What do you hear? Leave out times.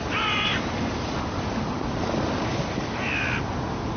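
Hooded crows cawing.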